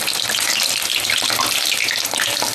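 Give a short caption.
Besan-battered bok phool (agathi flower) fritters deep-frying in hot refined oil in a kadai: a steady sizzle with many quick pops and crackles.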